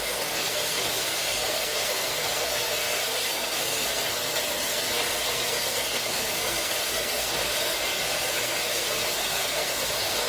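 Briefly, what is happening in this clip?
4x6 horizontal metal-cutting bandsaw running steadily, its blade cutting through a stack of 11-gauge steel square tubing.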